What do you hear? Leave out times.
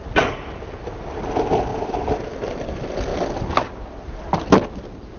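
Skateboard wheels rolling on concrete, with sharp clacks of the board hitting the ground as it is pushed, popped and landed.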